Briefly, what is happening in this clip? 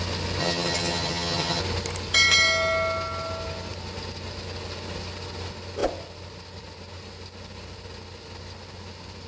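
Steady rush of fast-flowing floodwater, slowly fading.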